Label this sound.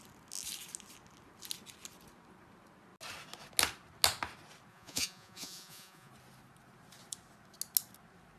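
paper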